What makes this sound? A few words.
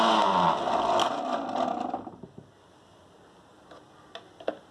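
electric motor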